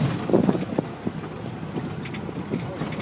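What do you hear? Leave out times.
Wind buffeting a phone's microphone in irregular gusts, with a faint steady hum underneath.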